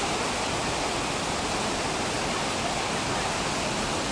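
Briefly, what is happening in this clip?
White water of the Düden River rushing down a rocky cascade: a steady, even rush of water.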